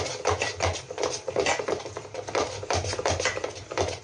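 Thick moong dal batter mixed with gram flour being beaten by hand in a steel bowl: irregular sticky slaps and taps against the bowl, several each second.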